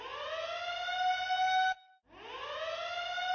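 Outdoor warning siren on a tower winding up in pitch and settling into a steady wail, which cuts off abruptly a little over one and a half seconds in. After a brief gap it winds up again and holds its wail.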